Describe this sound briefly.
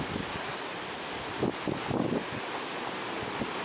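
Hurricane winds gusting hard through trees, a continuous roar of wind with rain, in repeated surges that buffet the microphone.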